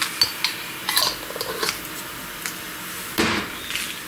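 Light clicks and taps of small items being handled and set down on a hard, glossy workbench, then one sharp knock a little over three seconds in, the loudest sound.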